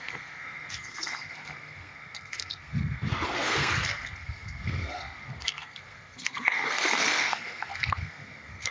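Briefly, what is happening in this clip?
Small waves washing onto a pebble beach.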